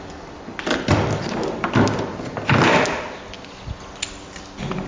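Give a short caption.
Metal electrical control panel door being shut and locked with its key: a few sharp knocks and clicks, with keys jangling on their chain.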